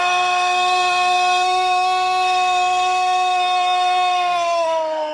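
A sports commentator's long drawn-out "Gooool!" cry announcing a goal: one loud held note for about five seconds that sags in pitch near the end.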